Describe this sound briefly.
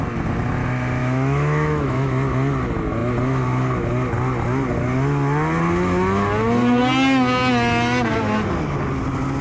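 2021 Polaris Switchback Assault 850's two-stroke twin snowmobile engine running hard under changing throttle.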